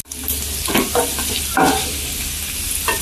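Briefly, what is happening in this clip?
Cashew nuts and raisins frying in ghee in a non-stick pan, sizzling steadily, while a wooden spatula stirs and scrapes them in a few short strokes.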